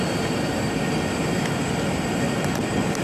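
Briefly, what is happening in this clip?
Steady rumbling background noise of a busy railway station.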